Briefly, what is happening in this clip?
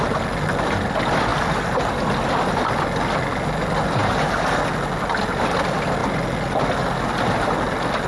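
Lake swells slapping irregularly against the flat-bottom hull of an aluminum Alumacraft jon boat as it rocks, over a steady wash of water and wind.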